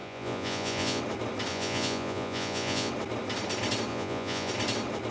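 Microwave oven running with a metal-rimmed cup inside: a steady low hum with irregular crackling on top, the sound of the metal rim arcing.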